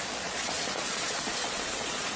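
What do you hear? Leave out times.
Laptop sizzling and crackling as molten lava burns into it, a steady hiss dotted with small pops.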